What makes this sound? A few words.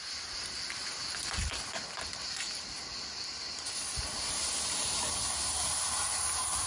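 meat sizzling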